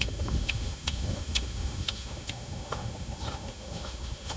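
A person chewing crisp green mango dipped in chili salt: scattered small crunches and mouth clicks. A faint steady tone runs underneath from about a second in.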